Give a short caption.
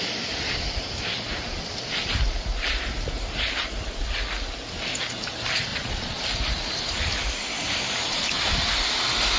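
Pop-up lawn sprinkler heads spraying water with a steady hiss.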